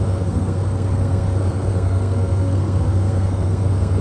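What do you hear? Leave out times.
Cockpit cabin noise of a Cessna Caravan in cruise flight: its single Pratt & Whitney PT6A turboprop engine and propeller running at a steady low drone, with a fainter steady higher tone over it.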